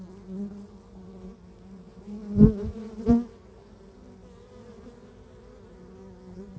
Laren, Nederland - Beehive
Internal mics Zoom H2